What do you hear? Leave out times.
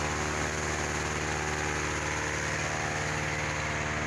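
Petrol-engined inflator fan running steadily, blowing cold air into a hot-air balloon envelope during cold inflation.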